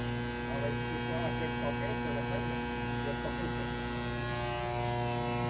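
Steady electrical hum from the energized control panel of a Trane 500-ton centrifugal chiller, its control transformer and contactors humming with several steady tones.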